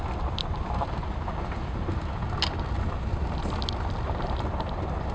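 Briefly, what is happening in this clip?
Inside a sedan rolling slowly down a rough road: a steady low rumble of engine and tyres, with scattered light ticks and clicks.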